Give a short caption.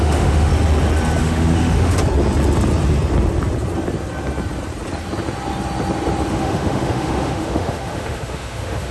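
Side-by-side UTV engine running while driving on a rough dirt trail, heard from inside the open cage, its pitch rising and falling with the throttle over a steady rush of wind and road noise.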